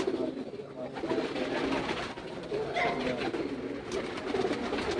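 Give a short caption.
Domestic pigeons cooing continuously in a loft, several birds at once, with a few short clicks mixed in.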